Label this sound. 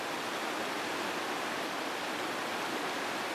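river cascade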